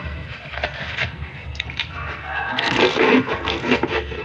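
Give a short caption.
Soap lather being worked by hand onto a freshly brazed copper refrigerant-pipe joint as a leak test.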